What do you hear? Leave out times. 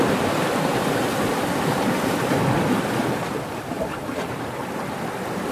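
Ocean surf: waves breaking and washing in.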